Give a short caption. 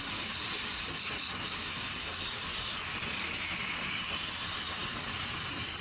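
A hand-held turning tool cutting into a spinning wooden blank on a lathe, throwing off shavings.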